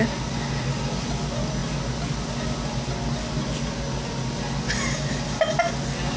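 Hairdressing shears cutting through a thick lock of long hair: a few short, crisp metallic snips a little before the end, over a steady low room hum.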